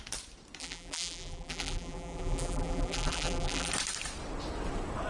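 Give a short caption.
Airsoft guns firing across the field: scattered single shots throughout.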